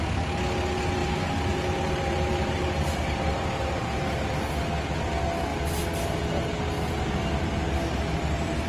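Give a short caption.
Diesel engines of Cal Fire wildland fire engines running as the trucks roll past close by: a loud, steady low rumble with a faint steady whine above it.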